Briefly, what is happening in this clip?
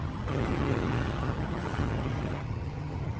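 Street traffic noise.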